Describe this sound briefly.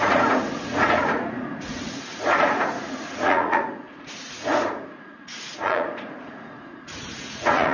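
Airless paint spray gun hissing as paint is sprayed onto woodwork.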